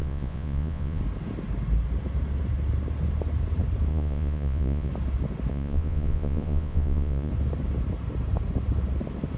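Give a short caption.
Steady low rumble of engine and tyres, heard from inside the cabin of a car driving along a road.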